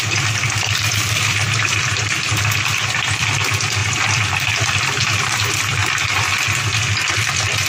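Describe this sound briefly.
Egg-coated tofu sempol on wooden skewers deep-frying in a small pot of hot oil.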